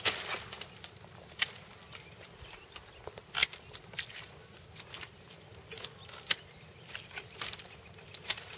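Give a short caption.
Hand pruning shears snipping grapevine canes.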